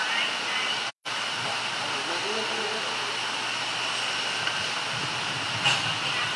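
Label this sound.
ambient noise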